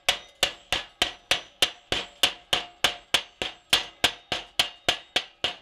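Chipping hammer striking the slag off a 7018 stick-weld bead on steel plate: a steady run of sharp metallic blows, about three a second, each with a short ring.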